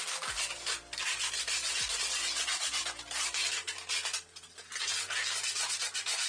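Sandpaper rubbing by hand over the edges of holes drilled in a grey plastic pipe scoop, in quick back-and-forth strokes with a brief pause about four and a half seconds in. It is deburring, taking off the plastic burrs the drill left around the holes.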